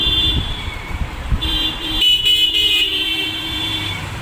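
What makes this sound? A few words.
vehicle horn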